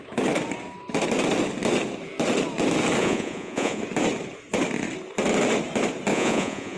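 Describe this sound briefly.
Fireworks display.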